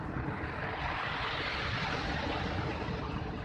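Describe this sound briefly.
Big ocean waves breaking and washing up over a pebble beach.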